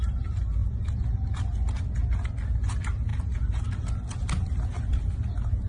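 Water splashing and dripping in a washbasin as wet, soapy hands scrub a baby monkey: an irregular run of small splashy clicks over a steady low hum.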